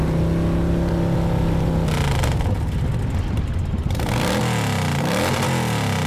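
A motorboat's engine runs under way with wind and water hiss. A little over halfway through, its note begins sweeping up and down.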